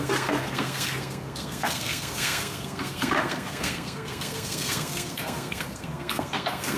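Water splashing and sloshing while a dog is bathed and scrubbed by hand, in irregular splashes.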